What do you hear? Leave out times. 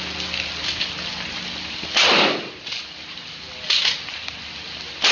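Shotgun blasts, about ten in all.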